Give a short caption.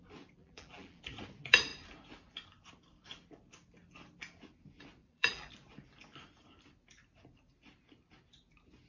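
Metal spoon clinking and scraping against a glass bowl of milk-soaked Cap'n Crunch's Crunch Berries cereal, with crunchy chewing in between.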